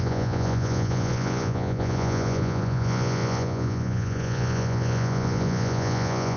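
Several demolition-derby car engines revving hard together, their pitches rising and falling against one another over a steady low rumble.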